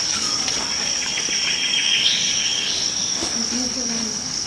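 Forest insects droning: a steady high-pitched whine, joined for about three seconds by a second insect's lower buzz that steps up in pitch shortly before it stops.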